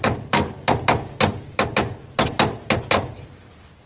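Sharp metallic clicks, about four a second, from a wrench working the clamp on a car battery terminal as it is tightened. They stop a little after three seconds in.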